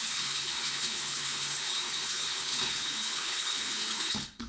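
Yellow cordless drill running steadily at full speed with a high, even whine, boring a pilot hole through a wooden board for a jigsaw blade. It stops about four seconds in, followed by a couple of low knocks.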